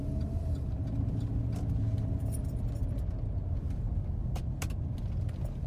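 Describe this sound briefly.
Sheriff's patrol car driving, heard from inside the cabin.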